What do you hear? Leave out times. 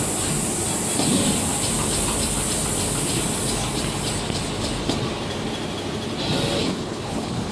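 SMT pick-and-place machine running.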